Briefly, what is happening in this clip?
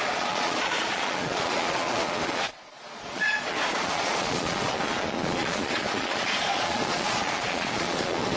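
Concrete block-making machine running: loud, continuous clattering and rattling of the moulding and conveying machinery.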